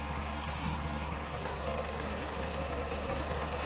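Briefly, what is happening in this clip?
Ford 7.3-litre Power Stroke turbo-diesel V8 in a 2003 E350 idling steadily with the engine still cold, soon after a cold start at about −16 °C with the block heater plugged in for under an hour.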